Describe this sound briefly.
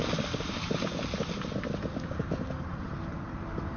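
A motor running steadily with a low rumble.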